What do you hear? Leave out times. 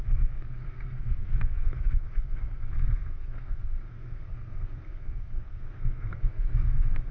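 Mountain bike riding fast over a dirt singletrack trail, heard through a GoPro's microphone: heavy, gusting wind rumble on the microphone, with tyre noise on the dirt and scattered knocks and rattles from bumps in the trail.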